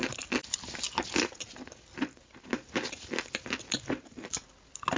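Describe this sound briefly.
Close-miked biting and chewing of chunks of chalk and clay: many sharp, dry crunches in quick succession.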